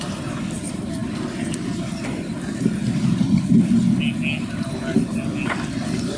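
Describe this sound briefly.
Indistinct background voices and hubbub echoing in a large hall, swelling louder a few times with nearby talk, with a few scattered faint clicks.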